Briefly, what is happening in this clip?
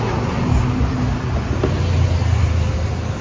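City road traffic.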